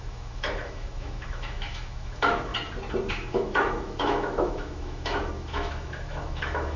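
Stubby screwdriver tightening a screw on a metal griddle-shelf bracket: a string of small, irregular clicks and ticks as the screw is turned down.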